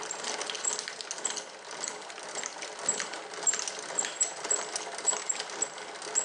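Veritas twin-screw woodworking vise being cranked by its spinning wooden handles, its chain-linked screws turning. It makes a steady mechanical rattle with sharp clicks about twice a second, and fades out near the end.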